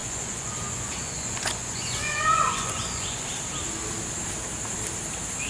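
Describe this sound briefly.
Steady, high-pitched chirring of an insect chorus.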